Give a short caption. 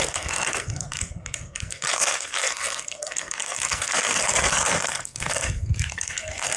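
Bubble wrap and a plastic bag crinkling and rustling irregularly as a parcel is cut open with scissors and unwrapped.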